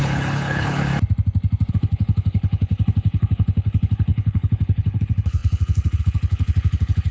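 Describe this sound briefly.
ATV engine running as the quad rides over a dirt road.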